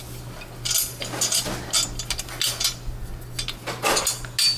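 Irregular metal clicks and clinks as the steel arm of a TV tilt mount is handled and its tilt-lock parts are fitted on, over a steady low hum.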